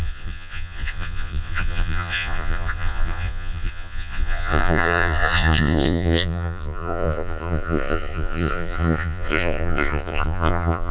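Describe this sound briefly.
Muffled underwater sound picked up by a submerged camera: a steady low rumble with swelling, gurgling surges of water as a freediver swims, and many small clicks.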